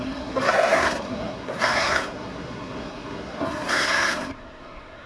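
Twist drill on a machine spindle cutting through a thick steel plate, with a steady motor hum and a gritty cutting noise that surges roughly every second as the bit is fed in. The machine shuts off about three-quarters of the way through.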